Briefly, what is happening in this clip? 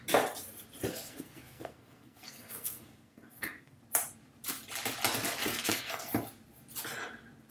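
Paper or plastic packaging being handled, crinkling and rustling in irregular bursts, as a parcel is unwrapped.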